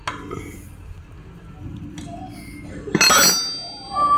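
A couple of light clicks, then one sharp metallic clink with a brief ring a little over two and a half seconds in: metal knocking on metal as a hand works at the oil-check bolt on a scooter engine's cylinder head.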